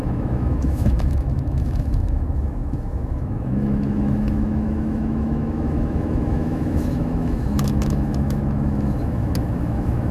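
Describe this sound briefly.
Car driving, heard from inside the cabin: a steady low road and engine rumble, with an engine hum that comes and goes and shifts a little in pitch.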